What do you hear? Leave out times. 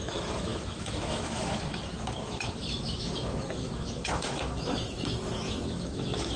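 Metal spoon clinking and scraping against plates and a serving bowl as food is dished out: a scattered series of sharp clinks and taps, irregularly spaced, over low steady background noise.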